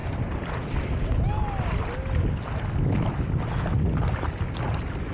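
Wind buffeting and water sloshing on an action camera's microphone out on the ocean, a heavy uneven rumble. It cuts off suddenly near the end, leaving a softer steady surf hiss.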